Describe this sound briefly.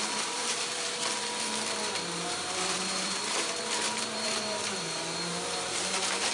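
Bagless upright vacuum cleaner running on carpet, its motor whine steady and its lower hum wavering in pitch as it works. Scattered sharp clicks and crackles come as loose debris is sucked up.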